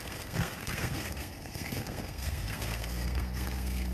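Bean leaves and vines rustling against a gloved hand and the camera while pole beans are picked by hand, with two sharp clicks about half a second apart near the start. A steady low rumble sets in about halfway through.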